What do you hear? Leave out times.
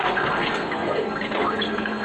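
Aquarium water dripping and trickling: a dense, continuous patter of small drips over a steady faint hum.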